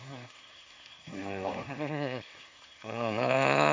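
A man's voice making long, low, wordless vocal sounds: a short one at the start, then two drawn-out ones, the second louder and running into the end.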